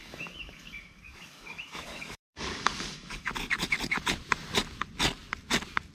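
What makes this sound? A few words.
ferro rod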